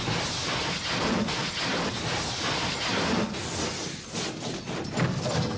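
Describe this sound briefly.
A car rolling over and sliding on its roof along asphalt: a loud, continuous grinding scrape of sheet metal on the road with crunching impacts and breaking glass.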